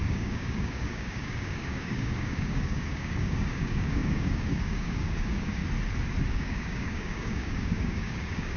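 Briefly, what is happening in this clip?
Steady rain falling in a thunderstorm, with thunder rumbling low underneath.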